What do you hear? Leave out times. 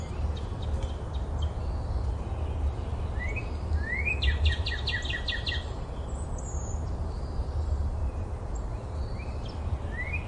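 Songbirds singing.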